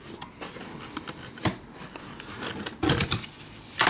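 Cardboard gift box being opened by hand: flaps rustling and scraping, with sharp taps and clicks about one and a half seconds in, a few around three seconds in, and the loudest just after four seconds.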